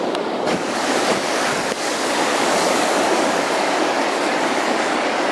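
Wind over choppy water: a steady rushing hiss that grows louder about half a second in and then holds.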